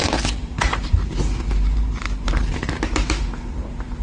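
Pages of a glossy paper catalogue being turned and handled, with crisp rustles near the start and again about three seconds in.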